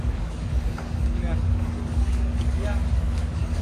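Gondola lift terminal machinery running: a steady low rumble with a constant hum as the cabins move through the station.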